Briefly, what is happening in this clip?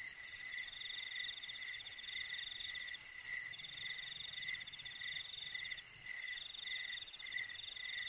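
Several crickets chirping together at different pitches without pause.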